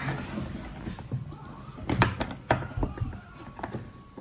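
A few soft clicks and taps of hard plastic toy parts being handled, two close together about two seconds in and single ones before and after, over quiet room noise.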